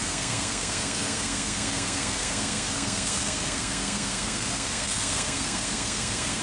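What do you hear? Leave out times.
Steady background hiss of a quiet lecture room, with a few brief, soft rustles.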